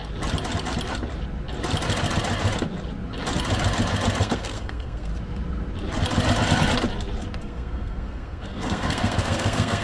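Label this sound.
sewing machine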